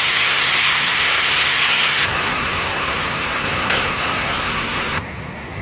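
Chicken feet sizzling in a pan of red chili sauce, a steady frying hiss. About two seconds in it changes to a softer cooking hiss from a pan of mushrooms, bean sprouts and chicken feet in sauce, with a single click near four seconds, and the sound drops quieter shortly before the end.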